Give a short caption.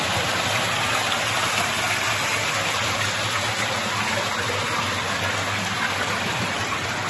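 A mountain stream rushing beneath a metal grating walkway in a narrow rock gorge.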